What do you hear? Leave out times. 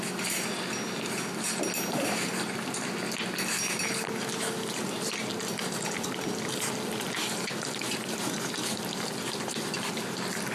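Brittany puppies lapping, smacking and chewing wet, blended puppy food from a steel feeding pan: faint, with many small scattered clicks over a low steady hum.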